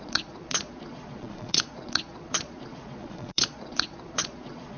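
A dog chewing crunchy food, with a crisp crunch about every half second and one short pause about a second in.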